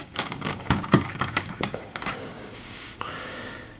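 Hard plastic clicks and clacks of the snap-in gates on a Hexbug Nano V2 Cyclone toy track being handled and shut. The clicks come in quick irregular succession for about two seconds, then give way to a faint rustle.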